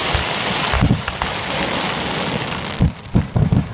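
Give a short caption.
Fireworks display: aerial shells bursting with repeated sharp bangs, several coming in quick clusters, over continuous crackling.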